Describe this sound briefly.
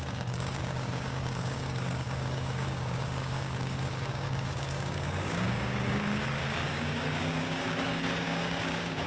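Drag race cars' high-powered engines idling, loud and steady.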